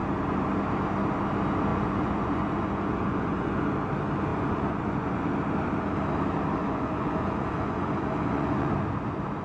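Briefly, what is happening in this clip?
Mack six-cylinder diesel engine of a 1977 Mack RS600L crane truck running steadily at an even speed.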